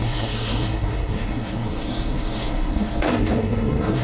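Billiard hall room noise, a steady low hum, with one sharp knock about three seconds in.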